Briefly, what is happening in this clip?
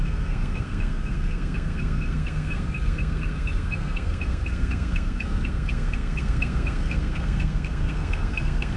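Large diesel truck engine idling with a steady low rumble.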